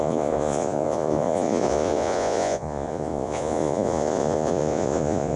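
Shallow surf washing and small waves breaking, with wind rushing on the microphone. A brief break in the sound about two and a half seconds in.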